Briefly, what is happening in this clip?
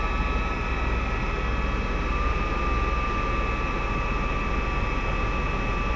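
Helicopter in flight heard from inside the cabin: steady engine and rotor noise with a thin high whine that wavers slightly in pitch.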